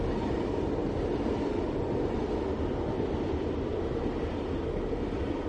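HO-scale model train running past on its track: a steady rumble of the locomotive's motor and the coaches' wheels rolling on the rails.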